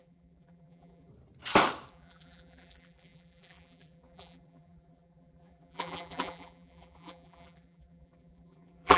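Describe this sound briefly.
A water-filled balloon cut open over a glass bowl.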